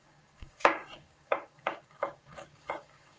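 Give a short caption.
Kitchen knife slicing a peeled tomato on a wooden cutting board.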